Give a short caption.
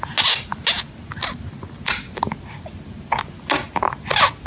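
A baby sucking and smacking its lips.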